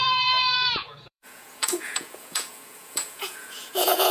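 A baby's long, high-pitched squeal, held steady and cut off abruptly about a second in. Then come a few sharp taps, and near the end a baby laughing.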